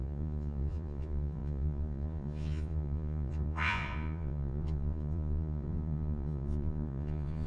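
Steady low road rumble inside a moving car's cabin. About four seconds in, a man gives a short loud shout.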